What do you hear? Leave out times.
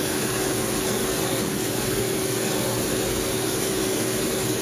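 Quick Jet AV-2516 CNC machining center running a 6 mm end mill at 8000–9000 rpm, milling a thin tapered pin from a metal block: the spindle and cutting make a loud, steady noise throughout, with the coolant mist blowing around the tool.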